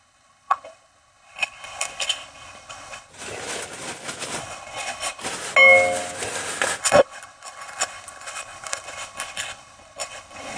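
Cloth rag rustling as it wipes around a car's rear brake caliper bracket, with a small click about half a second in. About five and a half seconds in, a single sharp metal clink rings briefly.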